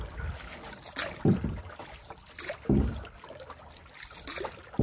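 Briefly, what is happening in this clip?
Paddle strokes from a small plastic rowing boat (sampan) being paddled by hand.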